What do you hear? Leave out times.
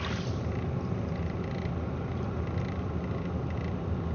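Small ripples lapping at a shallow shoreline over a steady low rumble.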